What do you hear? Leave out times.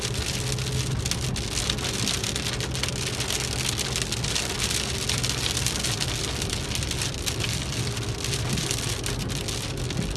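Rain falling on a car's roof and windshield, heard from inside the moving car, over a steady low drone of engine and road noise.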